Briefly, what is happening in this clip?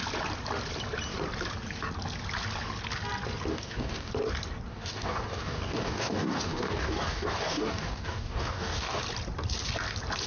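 Garden hose water spraying and splashing into a plastic kiddie pool, with irregular louder splashes as a dog bites and laps at the jet.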